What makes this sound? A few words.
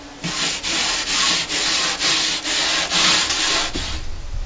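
rubbing on wood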